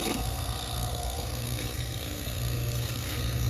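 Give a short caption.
Steady low machine hum, with rustling and short scrapes from hands handling and taping foam pipe insulation on a refrigerant line.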